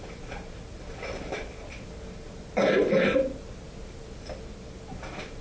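A person coughs twice in quick succession about two and a half seconds in, against a quiet room.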